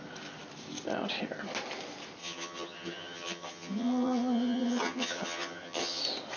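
Tarot cards being dealt one at a time from a hand-held deck onto a cloth-covered table: a run of light card snaps, flicks and slides. About four seconds in, a voice hums a short, slightly wavering note for about a second.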